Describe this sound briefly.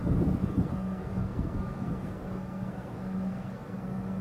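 Comeng electric suburban train rolling slowly into a station platform, with a low electrical hum that pulses on and off over the running noise.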